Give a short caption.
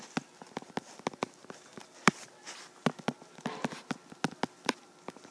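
Irregular run of sharp clicks and taps from a stylus writing on a tablet screen.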